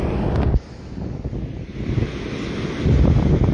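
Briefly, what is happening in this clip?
Wind buffeting a phone microphone over the wash of surf breaking on a beach.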